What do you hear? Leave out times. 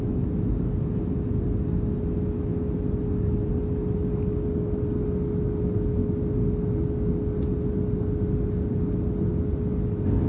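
Airbus A320 cabin noise heard from a window seat over the wing: a steady roar of the CFM56 engines and the airflow.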